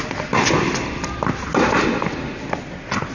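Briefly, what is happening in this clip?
Tennis rally on an indoor court.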